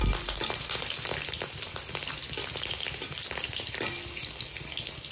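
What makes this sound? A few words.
frying oil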